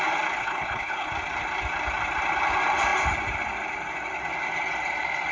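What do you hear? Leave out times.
Diesel railcar (DMU-style) engine sound running steadily from a model locomotive's ESU LokSound V4 Micro DCC sound decoder through its small speaker. It is the decoder's original default file, the wrong one for this steam pannier tank.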